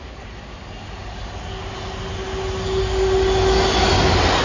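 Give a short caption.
A train running through at speed, hauling two new Merseyrail Class 777 electric units.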